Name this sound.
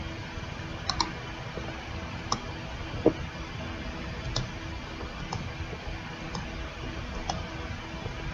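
computer mouse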